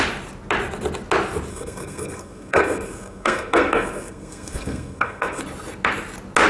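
Chalk writing on a blackboard: sharp irregular taps as the chalk strikes the board, each followed by a short scratchy stroke as letters are drawn.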